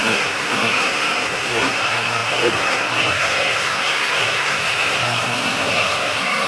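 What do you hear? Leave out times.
Electric power tool running while sanding, its motor holding a steady hum under the rasp of abrasive, with the pitch sagging and recovering as it is pressed into the work.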